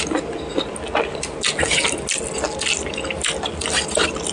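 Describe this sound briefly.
Close-miked chewing and eating by hand of rice with chicken liver and gizzard curry.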